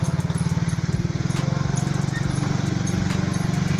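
Motorcycle engine running steadily with an even, fast pulse, close to the microphone as the bike rolls along.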